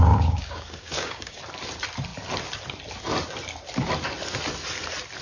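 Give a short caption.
Two border collies gnawing a large raw meaty bone, their teeth scraping and crunching on it in scattered sharp clicks.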